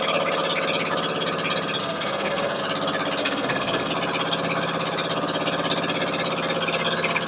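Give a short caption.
Engine of a motorized outrigger boat (bangka) running steadily under way: an even drone with a steady hiss over it.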